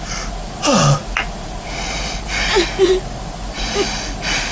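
A person's distressed, gasping breaths: a short falling cry about half a second in, then ragged breaths spaced a second or so apart. A single sharp click comes about a second in and is the loudest sound.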